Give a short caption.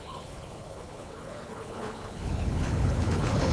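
Flies buzzing faintly.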